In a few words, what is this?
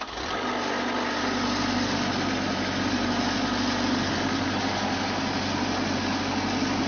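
sawmill engine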